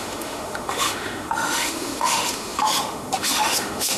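A metal spoon scraping and clinking inside a tin can while scooping thick condensed milk out. The sound is a run of short scrapes and clinks, some with a brief metallic ring, starting about a second in.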